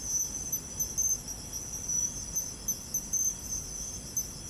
Insects sound, Dog sounds, Zoom H2n MS+XY
Hsinchu City, Taiwan, September 2017